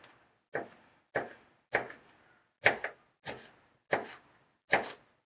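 Kitchen knife slicing a red chili pepper on a cutting board: a series of crisp knife-on-board strikes, about nine of them, each roughly half a second to two-thirds of a second apart.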